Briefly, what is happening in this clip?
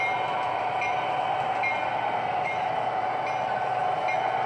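O scale model train running on the layout.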